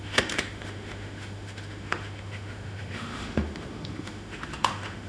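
Hands handling a folded plastic drone and its fabric propeller strap: scattered light clicks, taps and rustles over a faint steady low hum.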